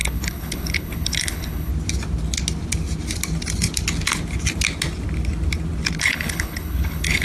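Plastic action figure being handled and posed: scattered sharp clicks and taps of plastic parts and joints, the loudest about five and a half seconds in, over a low steady hum.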